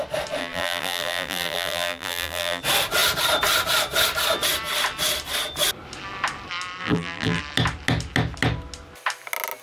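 Hand saw cutting a wooden board, in quick back-and-forth strokes about three a second for the first six seconds. Then a chisel set on the wood is struck about six times in quick succession, sharp knocks louder than the sawing, chopping out a recess.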